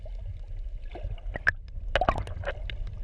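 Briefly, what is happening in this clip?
Underwater water noise.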